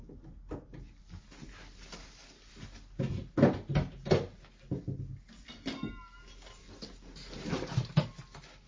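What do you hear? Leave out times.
Knocks, clunks and scrapes of a brass shower valve body and copper pipe fittings being handled and fitted together.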